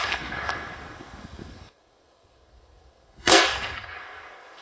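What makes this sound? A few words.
rifle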